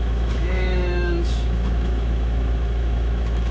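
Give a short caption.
Spin dryer of a Best Choice Products portable twin-tub washing machine running steadily, a constant low hum, spinning the wash water out of the clothes through the drain hose.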